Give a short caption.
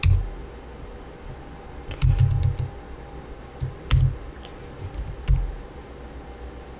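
Keystrokes on a computer keyboard, some perhaps mouse clicks, each with a dull knock.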